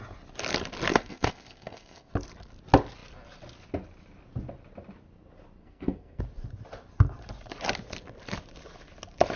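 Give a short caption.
Plastic wrap being torn and crinkled off a Topps Triple Threads trading-card box, with short rustles and clicks from the cardboard being handled.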